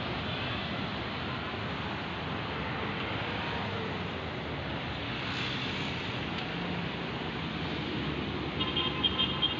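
Steady road traffic noise: cars, vans and motorcycles running on a busy road, blending into one continuous sound. A quick run of high, rapidly repeated beeps comes near the end.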